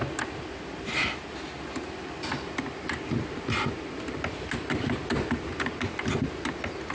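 Irregular light clicks and knocks, coming thickest about four and a half to five and a half seconds in, from hands working the shifter and controls in a vehicle cab.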